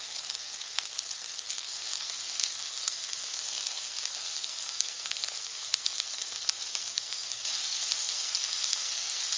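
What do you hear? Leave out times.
Chickpeas and sliced red onion sizzling in oil in a frying pan.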